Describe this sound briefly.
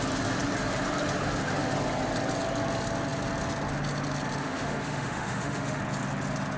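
A 15-ton-per-day flake ice machine running.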